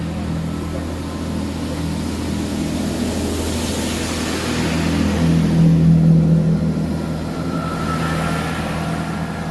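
A Class 165 diesel multiple unit runs into the platform, its underfloor diesel engines droning steadily. A rushing noise of the coaches passing swells to a peak about five and a half seconds in and then eases as the train slows, with a faint high tone around seven and a half seconds in.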